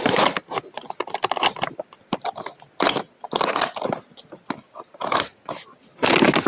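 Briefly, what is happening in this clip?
Irregular handling noise from a cardboard-and-tape mock-up door and its doorknob and deadbolt: rustling and scraping of cardboard and tape, broken by many sharp clicks and knocks.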